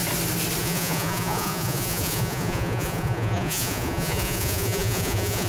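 Spiced vegetable filling frying gently in a stainless steel pan, stirred with a wooden spatula: a steady low sizzle with soft scraping of the spatula against the pan and a couple of light taps about three and a half seconds in.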